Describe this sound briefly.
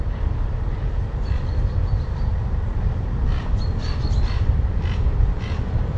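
Steady low rumble of a car driving along a country lane.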